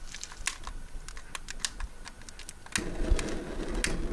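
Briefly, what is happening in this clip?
Sharp, separate clicks of a hand-held clicker lighter being sparked at a gas barbecue burner.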